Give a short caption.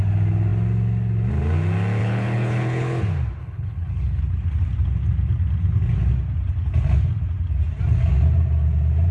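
Engine of an off-road 4x4 SUV revving hard as it works through mud.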